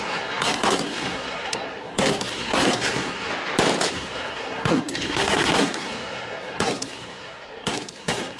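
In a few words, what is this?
machine gun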